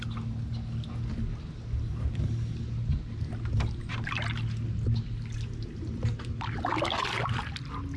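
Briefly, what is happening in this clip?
Canoe paddle strokes heard from a camera on the paddle itself.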